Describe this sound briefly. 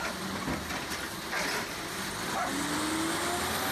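Peterbilt 520 garbage truck with a Labrie Automizer side-loading arm at work: the engine runs and revs, rising in pitch as the truck pulls ahead.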